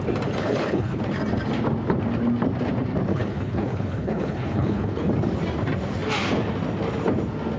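Zierer Force Two roller coaster train running along its steel track: a steady rumble with clattering wheels and wind on the microphone, and a short hiss about six seconds in.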